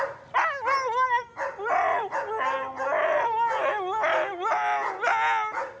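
Siberian husky howling and 'talking' in a run of wavering woo-woo calls that slide up and down in pitch, for about six seconds before dying away.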